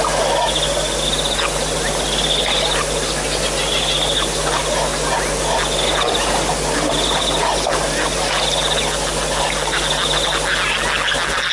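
Animal calls from the wetland: short, high, rapidly pulsed trills repeating about every second and a half over scattered lower calls. About eleven and a half seconds in, a much louder chorus of fast pulsing calls swells in.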